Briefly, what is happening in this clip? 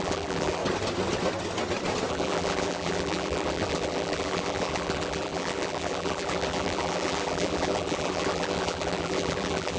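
Front-loading washing machine spinning hard with a heavy object loose in its drum: a steady, dense clatter of the load banging around and the cabinet rattling as the badly unbalanced machine shakes itself apart.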